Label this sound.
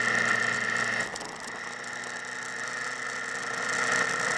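motorcycle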